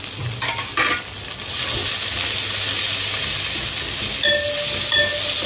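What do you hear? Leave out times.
Chopped onion frying in hot mustard oil with garlic and whole spices.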